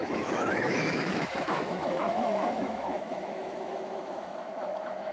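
Traxxas X-Maxx RC monster truck's electric motor whining up as it accelerates onto the lake, over the hiss of water spray as the truck skims across the surface. The whine settles into a steady tone and fades as the truck draws away.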